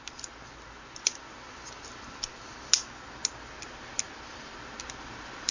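Gerber multi-tool being flipped open by hand: about eight short, separate metal clicks, spread irregularly, as the handles swing round to bring out the pliers jaws.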